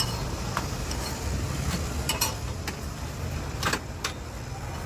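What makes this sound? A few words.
spatula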